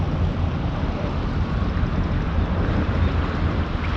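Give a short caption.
Steady outdoor background noise: an even hiss with a low rumble underneath, as of wind and sea on an open harbour wall, with no distinct event.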